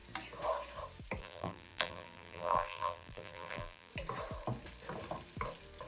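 Wooden spatula stirring and scraping chopped onions and minced garlic around a wok as they fry in oil, with a light sizzle. The spatula knocks sharply against the pan twice, about one and a half seconds in and near the end.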